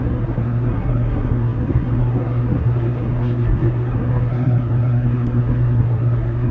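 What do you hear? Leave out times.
Car driving at highway speed heard from inside the cabin: a steady low engine drone with road and tyre noise.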